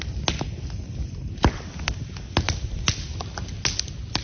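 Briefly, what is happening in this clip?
Wood campfire crackling with sharp, irregular pops.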